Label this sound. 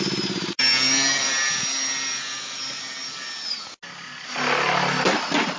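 RC plane motor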